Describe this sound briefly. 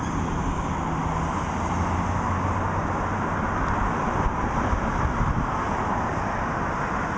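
Steady road traffic noise, a continuous rushing hum that swells and fades a little as vehicles pass.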